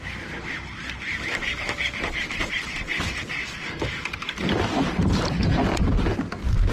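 Water lapping and slapping against a kayak hull, with scattered small clicks and knocks of fishing gear being handled. The knocks grow louder in the second half.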